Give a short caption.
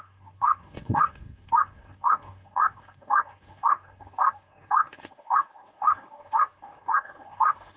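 White-breasted waterhen call.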